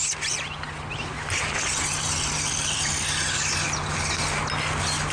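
Steady outdoor background: a low hum under a rushing hiss that swells for a few seconds, with a few faint bird chirps.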